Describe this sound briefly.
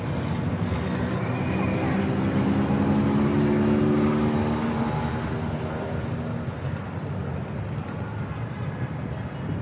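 City street traffic with voices.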